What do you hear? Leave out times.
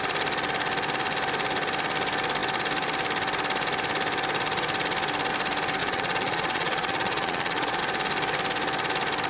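A machine running steadily, a continuous hiss with a constant high hum through it, never changing in level or pitch.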